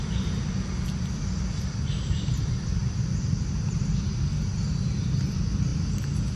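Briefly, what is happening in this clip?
Forest background.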